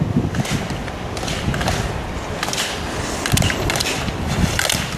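Slalom skis scraping and carving on hard snow through the turns, over a low rumble of wind on the microphone, with a few sharp knocks near the end.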